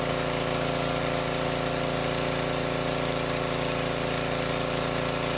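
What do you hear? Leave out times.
Small petrol engine of a water pump running steadily at one constant speed.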